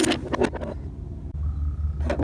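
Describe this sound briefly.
Hard plastic clicking and clattering from a toy garage playset's doors and a toy car being handled.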